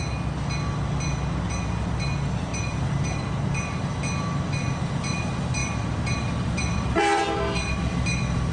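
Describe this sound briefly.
EMD GP39-2 diesel-electric locomotive's turbocharged 12-cylinder engine running hard in notch 6 as it slowly approaches and passes with a heavy coal train, its rumble growing gradually louder.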